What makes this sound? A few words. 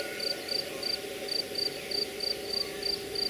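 insect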